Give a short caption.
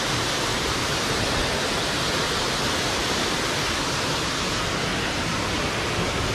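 Waterfall: a steady rushing of falling water.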